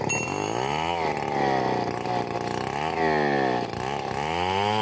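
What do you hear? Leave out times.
Two-stroke chainsaw ripping a log lengthwise into planks.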